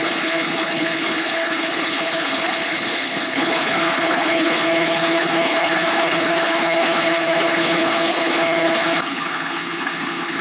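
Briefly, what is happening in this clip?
Steady background hum with a few fixed tones, stepping up or down in level several times.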